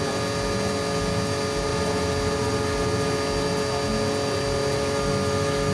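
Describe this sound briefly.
Electric pressure washer running steadily while washing an air-conditioner unit: a continuous motor-and-pump whine with several steady tones over a hiss.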